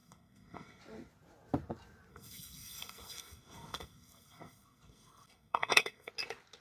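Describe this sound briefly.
Plastic skincare bottles handled close to the microphone: scattered clicks and knocks of caps and bottle bodies.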